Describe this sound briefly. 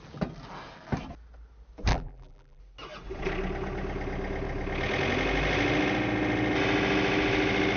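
John Deere 4066R compact tractor: the cab door clicks and shuts.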